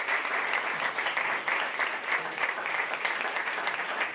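A small audience applauding with many hands clapping at once, at the close of a talk.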